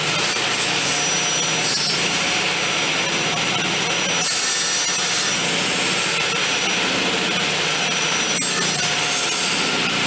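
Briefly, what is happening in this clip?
Circular saw mounted under a saw table, running steadily with its blade spinning.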